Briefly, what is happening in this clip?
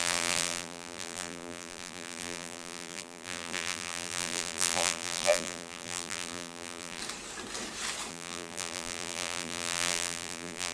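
Thin crumpled white paper rustling and crinkling in short bursts as a baby grips and moves it.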